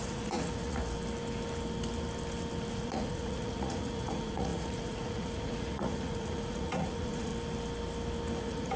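Octopus pieces sizzling in a soy-sauce mixture in a nonstick pan while a wooden spatula stirs them, with a few sharp knocks of the spatula against the pan.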